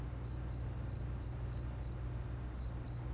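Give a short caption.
A cricket chirping steadily.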